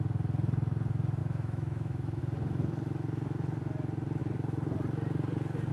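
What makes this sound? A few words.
motorcycle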